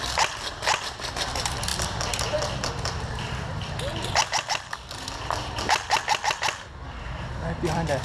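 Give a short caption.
Airsoft guns firing sharp pops in quick strings.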